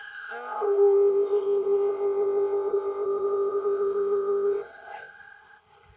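Dog howling: one long, steady howl of about four seconds that swoops up at the start and slides down at the end.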